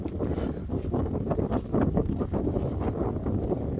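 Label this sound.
wind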